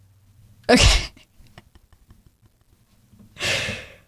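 A woman's short, breathy exhale near the end, like a soft sigh or a laugh through the nose, after a loud single spoken word about a second in.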